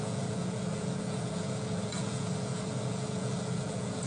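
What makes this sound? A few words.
saucepan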